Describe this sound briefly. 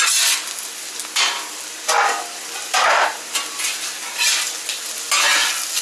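Bacon, eggs and diced potatoes sizzling on the flat-top griddle.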